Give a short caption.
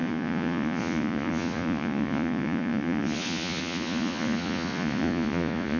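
Moscow Metro train at a platform, its equipment running with a steady loud hum.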